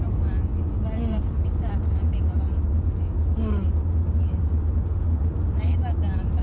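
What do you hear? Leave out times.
Steady low rumble of a moving car heard from inside the cabin, running without a break under a woman's talking.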